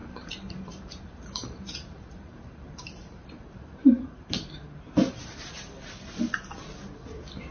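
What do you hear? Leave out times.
Close-up eating sounds: chewing and wet mouth smacks, with scattered light clicks and taps as sate and lontong are handled on a paper wrapper.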